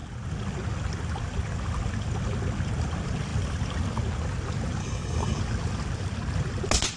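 A single rifle shot, one sharp crack about six and a half seconds in after a stretch of faint background. The recording drops out to silence for about half a second right after the shot.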